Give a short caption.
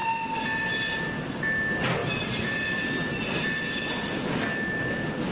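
ChME3 shunting diesel locomotive running as it hauls freight wagons.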